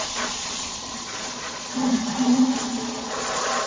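Kitchen tap running steadily as a bottle is rinsed under it.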